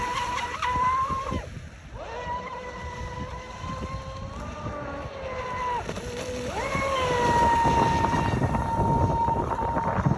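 Pro Boat Sonic Wake 36 V2 RC boat's brushless motor whining at speed over the water. The whine drops away twice, about one and a half and five and a half seconds in, as the throttle comes off, and winds back up in pitch each time.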